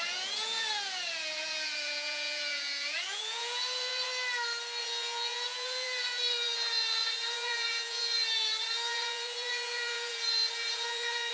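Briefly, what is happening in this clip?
Handheld corded electric grinder carving wood: a high motor whine whose pitch sags and recovers again and again as the tool is pressed into the wood.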